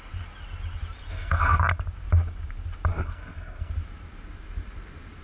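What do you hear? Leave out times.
Radio-controlled rock crawlers working over granite rock.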